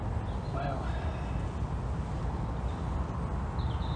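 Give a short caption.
Steady low wind rumble on the microphone.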